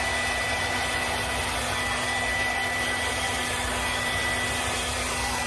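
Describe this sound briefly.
Handheld hair dryer running steadily, blowing wet acrylic paint across a canvas: a rush of air with a thin high whine over it.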